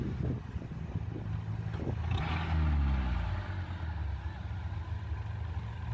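Engine of a tracked rice-sack carrier running steadily as it drives, with a louder rushing burst about two and a half seconds in.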